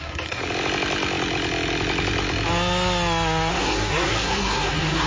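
Husqvarna 572 XP two-stroke chainsaw running at high revs while cutting into a tree trunk. From about halfway through its engine note becomes clearer and wavers up and down as the chain takes load.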